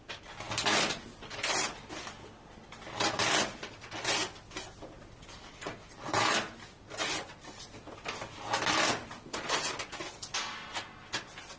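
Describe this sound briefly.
Paper pages being ripped out of a book and torn in half.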